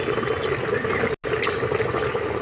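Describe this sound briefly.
Chicken and onions boiling in a clay cooking pot, a steady bubbling of liquid.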